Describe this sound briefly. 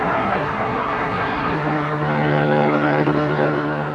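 Propeller airplane's piston engine running, a steady drone with a low hum.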